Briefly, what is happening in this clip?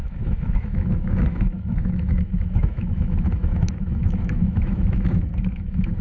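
Riding noise from a camera mounted on a fat-tyre mountain bike going down a snowy trail: a steady low rumble of buffeting and vibration, with frequent sharp rattles and knocks as the bike goes over bumps.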